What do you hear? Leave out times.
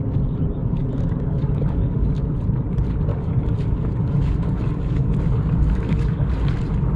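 Steady wind rumble on the microphone.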